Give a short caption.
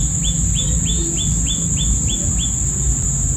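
A steady high-pitched insect drone over low outdoor rumble.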